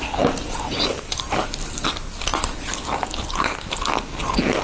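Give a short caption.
Brittle slate bar being chewed right at a clip-on microphone.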